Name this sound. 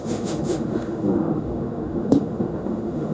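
paint brush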